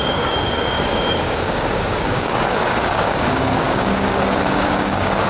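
Steady rushing noise of a swollen, fast-flowing river in flood, mixed with falling rain. It steps up louder about two and a half seconds in. A thin high steady tone sounds over it for the first second and a half.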